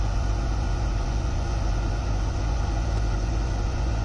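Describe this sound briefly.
Deepak multicrop thresher running steadily under load as dried crop heads are fed into it: a constant loud mechanical drone with a deep low hum.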